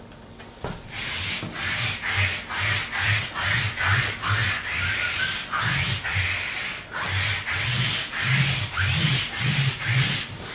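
Lint roller rolled back and forth over a cloth table covering, a rasping stroke about three times a second for some ten seconds. It ends with a sharp knock.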